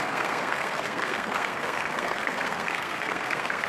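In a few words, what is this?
applause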